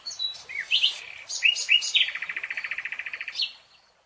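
Bird chirping: a few short chirps rising in pitch, then a rapid trill of about a dozen notes a second that stops shortly before the end.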